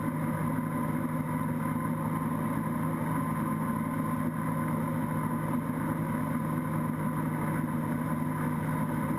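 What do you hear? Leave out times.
Moomba XLV wake boat's inboard engine running at steady surfing speed, an unchanging drone.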